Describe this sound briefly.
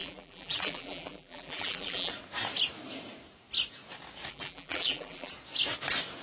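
A small knife blade cutting and scraping the bark and wood of a walnut twig to shape a graft piece.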